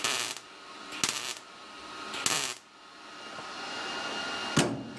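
A MIG welder laying short tack welds on thin sheet-metal body panel: three quick bursts of sputtering hiss, each under half a second. After them comes a steady noise that builds in level, with a sharp click near the end.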